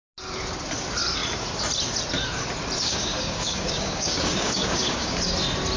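Small birds chirping in many short, irregular calls over a steady low street rumble, with a couple of faint knocks.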